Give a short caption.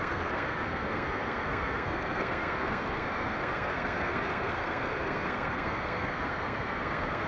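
Steady loud rush of airflow over a model airplane's onboard camera in flight.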